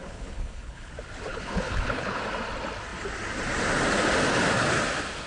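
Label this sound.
sea waves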